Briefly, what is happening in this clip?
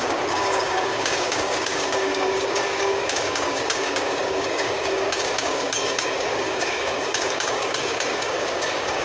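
A loco-hauled passenger train passing close by.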